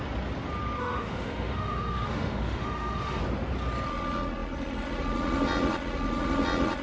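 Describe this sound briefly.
Busy city street noise.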